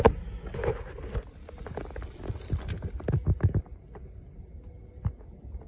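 Wind rumbling on the microphone with irregular knocks and rustles of handling from a handheld camera, the knocks clustered right at the start and between about two and a half and four seconds in.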